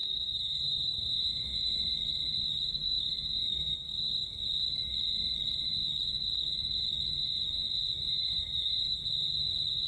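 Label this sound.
cricket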